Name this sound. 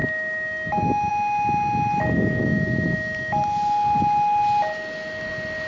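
crossing alarm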